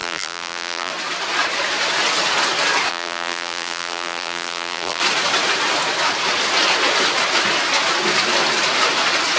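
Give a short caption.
Steady rushing hiss.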